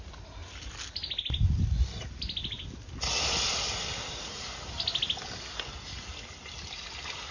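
Water poured into a hot, dry wok sizzles, hissing in suddenly about three seconds in and fading away over the next few seconds. Low thumps come just before it, and small birds give short chirping trills around it.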